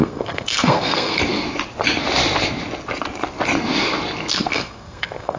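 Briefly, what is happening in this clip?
A person chewing a burger and fries close to a clip-on microphone: wet mouth smacks with irregular sharp clicks and crunches.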